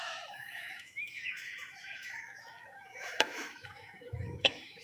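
Wooden rolling pin rolling folded paratha dough on a floured wooden board, with two sharp knocks past the middle, a little over a second apart.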